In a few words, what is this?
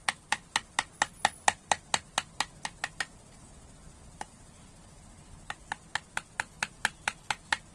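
chisel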